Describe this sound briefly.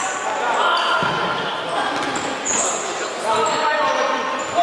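Live sound of a futsal game in an echoing sports hall: players' shouts and calls mixed with sharp kicks and bounces of the ball on the hard floor.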